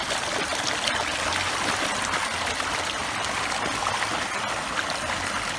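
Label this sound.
flowing water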